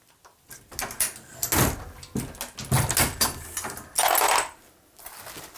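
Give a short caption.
Progressive reloading press worked by hand while loading 22 Nosler rounds: repeated metallic clacks and clatter of the ram stroking.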